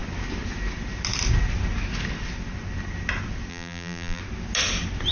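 Small metallic clicks and clinks of a screwdriver working a screw out of an electric scooter's metal deck: a few separate clicks, the loudest near the end.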